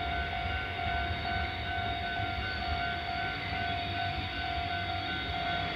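Railway level-crossing warning bell ringing steadily at about two strokes a second, over a faint low rumble from the approaching ED45 electric locomotive.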